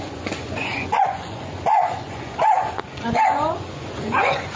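A dog barking: a string of about seven short barks, spaced roughly half a second to a second apart.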